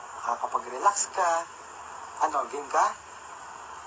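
Only speech: two short spoken phrases, the first about half a second in and the second about two and a half seconds in, over a steady faint hiss.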